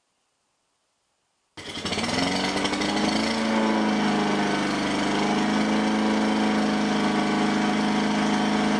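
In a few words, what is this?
engine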